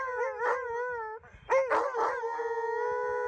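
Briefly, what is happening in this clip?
Two huskies howling together, long held notes that waver in pitch and overlap each other.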